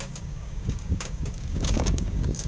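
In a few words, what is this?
domino tiles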